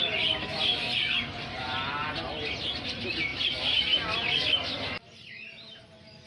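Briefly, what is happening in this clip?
Many caged songbirds chirping and singing at once: a dense chorus of overlapping short calls and quick trills.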